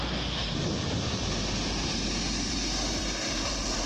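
Boeing 737-800 jet engines running on the runway: a steady jet roar with a low rumble and a high hiss.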